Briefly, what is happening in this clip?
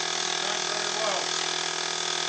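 Benchtop milling machine running steadily while a carbide-insert dovetail cutter takes a partial-depth cut along a cast iron cross slide. It is an even, unchanging whine made of several constant tones over a high hiss.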